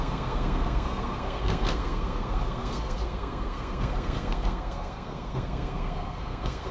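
Diesel railcar running along the track, heard from inside the cabin: a steady low rumble of engine and wheels on rail, with a few sharp clicks.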